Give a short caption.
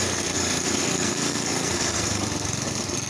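Poulan rear-tine tiller's small gasoline engine running steadily. It runs now that it has been given gas, so the no-start was simply an empty tank.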